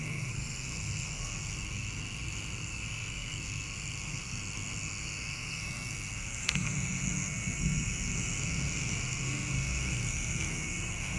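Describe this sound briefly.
Steady chorus of animal calls at two high pitches, with a low hum beneath and a few sharp clicks.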